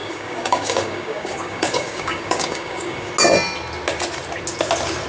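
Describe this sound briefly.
A utensil scraping and knocking against a mixer-grinder jar and a steel bowl as thick ground chicken paste is cleared out of the jar into the bowl; irregular clinks and scrapes.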